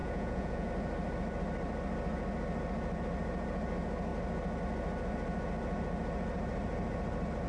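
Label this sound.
diesel locomotive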